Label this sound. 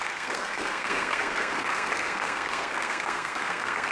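applause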